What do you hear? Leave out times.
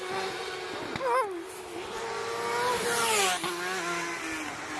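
Road-racing motorcycles passing at speed one after another, engines at high revs. The engine pitch falls sharply several times as each bike goes by.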